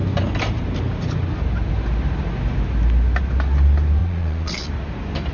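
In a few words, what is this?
traffic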